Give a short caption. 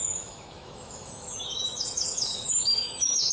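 Small songbirds singing.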